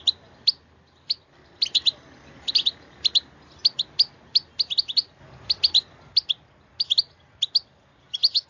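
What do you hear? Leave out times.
European goldfinch calling.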